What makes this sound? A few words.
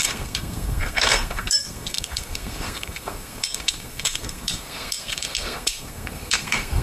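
ratchet wrench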